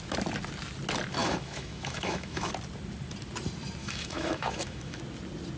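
A handful of light knocks and clatters of a cordless drill and small parts being handled and set down on a wooden workbench, the sharpest about a second in.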